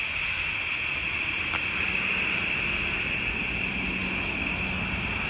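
Late-summer night chorus of crickets and other insects, a steady high-pitched drone that does not let up.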